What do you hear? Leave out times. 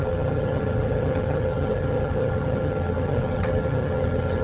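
Myford lathe running steadily under power while taking light cuts on the stock, with a steady motor hum. A high, hissing cutting noise comes in briefly.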